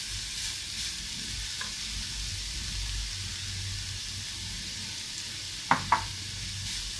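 Grated carrot sizzling in hot ghee in a nonstick frying pan as it is stirred with a wooden spatula: a steady frying hiss. Two quick knocks come a little after five and a half seconds in.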